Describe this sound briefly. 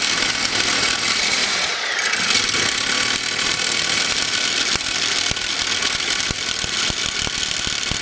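Reciprocating saw running steadily, its carbide grit blade grinding through a piece of stainless steel held in a bench vise.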